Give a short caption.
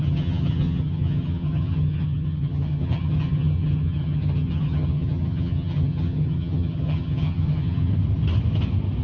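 Small open-sided tourist train rolling along, heard from inside the carriage: a steady low rumble with scattered clicks and knocks from the wheels and carriage.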